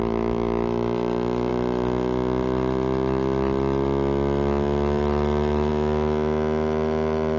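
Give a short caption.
Suzuki GSX-R150's single-cylinder engine pulling hard at high revs, its pitch climbing slowly and steadily as the bike gains speed in a top-speed run.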